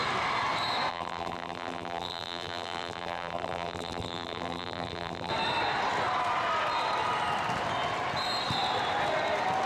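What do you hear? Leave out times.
The general din of a busy indoor volleyball hall: many overlapping voices of players and spectators across several courts. Through it come volleyballs bouncing and being struck, and short high squeaks of sneakers on the court.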